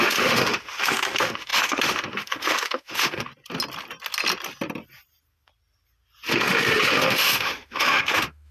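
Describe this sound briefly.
Rummaging through a pile of scrap: empty plastic bottles crackling and pieces of old iron clanking as they are pushed aside and picked out, in several bursts of clatter with short pauses.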